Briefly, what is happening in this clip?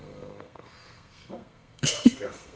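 A sleeping dog snoring: a low, steady snore early on.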